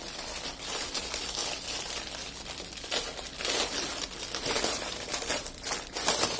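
Clear plastic packaging crinkling and rustling in irregular bursts as a bag stuffed with small plastic packets of drills is handled and unwrapped.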